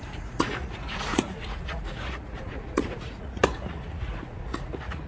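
Tennis balls struck by rackets and bouncing on the court during a doubles rally: a string of sharp pops, spaced irregularly about a second apart.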